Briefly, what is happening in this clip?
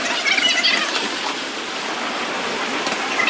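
Steady rolling noise of an airport passenger buggy driving through the terminal.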